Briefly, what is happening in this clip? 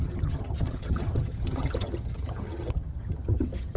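Wind on the microphone and water lapping against an aluminium jon boat, with scattered knocks and clicks as the rod, reel and landing net are handled while a small sturgeon is landed.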